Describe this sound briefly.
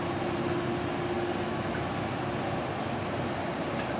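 Inside a moving city bus: the steady drone of the bus's engine and running gear, with a few held hum tones.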